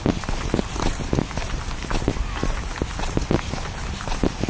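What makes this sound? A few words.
footsteps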